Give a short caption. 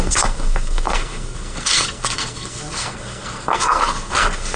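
Paper pages of a paperback coloring book being handled and pressed flat by hand, a string of short rustles and light scrapes.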